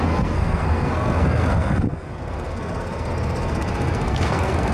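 Cars passing on a city street, with a low rumble that drops away suddenly about two seconds in, leaving steadier, quieter traffic noise.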